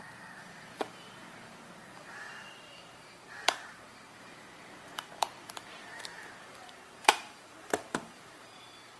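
A fingernail picking at the seal sticker on a small cardboard phone box, with sharp clicks and taps as the box is gripped and turned. The clicks come one at a time, with a quick cluster in the middle, and the loudest comes about three quarters of the way in.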